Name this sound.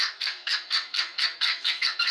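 guinea fowl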